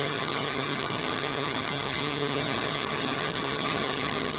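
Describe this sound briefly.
Metal lathe running steadily with the chuck spinning as a cutting tool turns down a metal shaft.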